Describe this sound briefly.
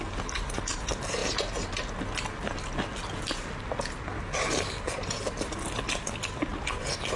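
Close-miked eating: a person chewing and biting mouthfuls of braised pork and rice, a steady run of wet mouth clicks with a few louder bites now and then.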